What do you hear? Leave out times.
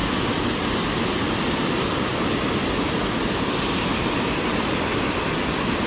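Steady rush of river water pouring over a low-head dam and churning against the wall below it.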